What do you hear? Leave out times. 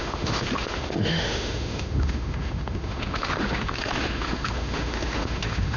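Lake water sloshing and splashing as a mesh weigh sling full of small fish is lowered in and tipped out to release the catch, with a few short splashes and knocks scattered through.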